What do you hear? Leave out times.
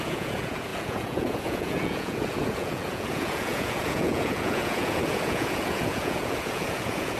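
Ocean surf breaking and washing up a sandy beach in a continuous rush that swells and eases, with wind buffeting the microphone.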